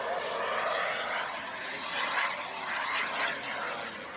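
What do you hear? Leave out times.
The 14 kg-thrust Kingtech turbine of a Pilot Kit Predator model jet whining in flight.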